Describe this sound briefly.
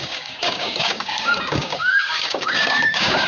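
Sharp taps and scrapes of a steel plastering trowel working cement mortar onto a concrete beam's underside.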